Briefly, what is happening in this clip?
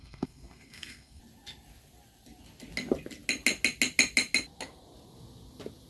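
Hands pressing dough into a metal baking tray on a wooden board.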